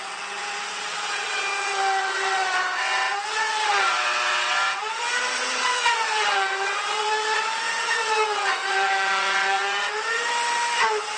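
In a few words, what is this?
router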